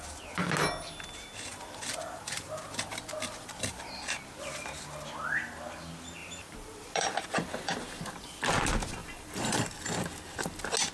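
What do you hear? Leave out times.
Rusty steel parts of a manual chain hoist clinking and knocking as its gear and brake end is taken apart by hand.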